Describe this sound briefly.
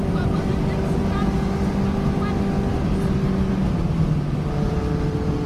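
Peugeot 405 Mi16's 16-valve four-cylinder engine heard from inside the cabin while cruising on a highway, over steady tyre and wind noise.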